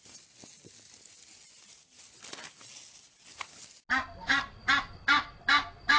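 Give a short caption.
A series of animal calls.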